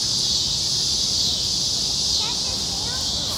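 Steady high-pitched chorus of crickets, with a faint distant voice calling a few times in the second half.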